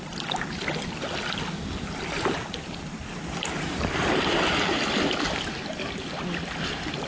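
Shallow gravel-bottomed river running, a soft, even wash of water with small splashes and ticks scattered through it, swelling briefly around the middle.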